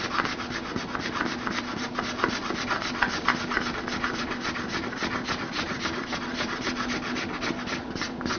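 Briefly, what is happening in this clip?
Hand card scraper pushed in rapid strokes across a wooden panel, scraping dried epoxy fill flush and taking off fine shavings.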